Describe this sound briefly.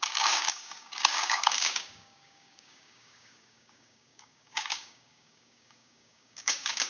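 Precisa 102-1 mechanical adding machine with its case off, its hand crank pulled again and again: each pull is a burst of clattering and clicking from the printing heads rising and the hammers striking them from behind.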